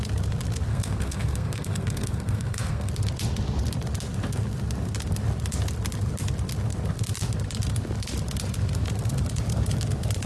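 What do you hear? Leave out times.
Wood fire crackling, with frequent irregular sharp pops over a low steady rumble.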